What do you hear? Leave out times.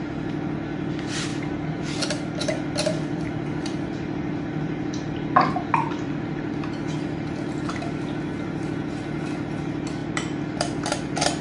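Runny far breton batter poured from a glass mixing bowl into a glass baking dish.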